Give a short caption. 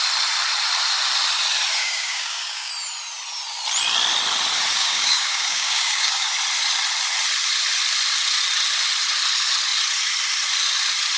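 Electric drill spinning a wire brush against a metal mesh grill grate, a steady scrubbing hiss with a high motor whine, scouring grime off the grate.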